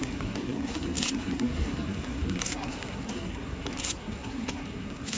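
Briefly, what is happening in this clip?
A train rolling slowly past: a steady low rumble and hum.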